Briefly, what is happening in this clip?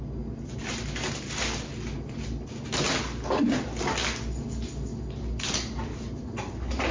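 Scattered rustling of hands handling ornaments among an artificial Christmas tree's plastic branches, over a steady low hum.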